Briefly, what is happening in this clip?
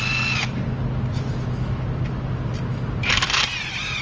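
Cordless power tool spinning in about eight short bursts, each winding up and back down, as it backs the 10 mm bolts out of the lower oil pan.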